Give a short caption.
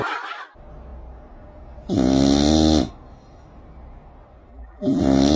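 Sleeping cats snoring.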